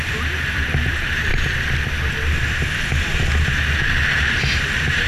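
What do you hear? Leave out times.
Wind rumbling on the camera microphone of a moving bicycle, with steady tyre hiss on concrete pavement and many small rattles and clicks from the bike going over bumps and joints.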